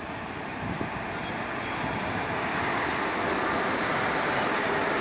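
WAG-7 electric freight locomotive passing close by at the head of a double-stack container train: a steady rumble of wheels on rail that builds as it draws level.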